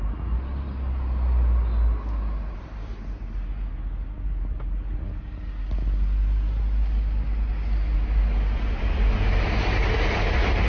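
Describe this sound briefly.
Outdoor road-traffic noise: a steady low rumble.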